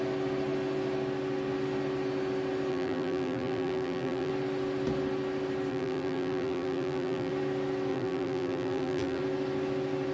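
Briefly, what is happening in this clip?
1998 Mazak QTN-40 CNC lathe running with a steady hum.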